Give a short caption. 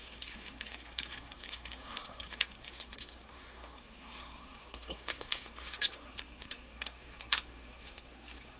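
Small irregular clicks and ticks of a screwdriver working screws and the plastic and metal parts of a radio's circuit board assembly as it is taken apart by hand.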